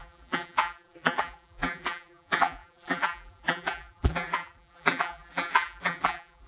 Ping pong rally